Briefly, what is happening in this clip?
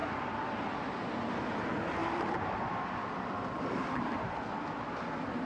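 Steady road traffic noise from vehicles crossing the bridge: a continuous rushing hum with faint steady tones in it.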